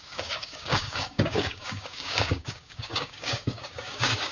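Red fabric holder full of metric stubby wrenches being folded over and pressed closed by hand: irregular rustling of the fabric with scattered small knocks and clicks.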